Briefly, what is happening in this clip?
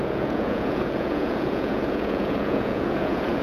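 Red shunting locomotive approaching with a line of wagons.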